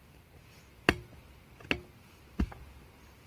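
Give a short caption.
An iron digging bar being driven into damp soil and roots.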